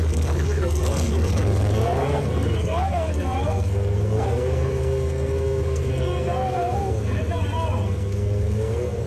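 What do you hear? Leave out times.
Two drag-racing motorcycles at the starting line, their engines running with a loud, steady deep rumble.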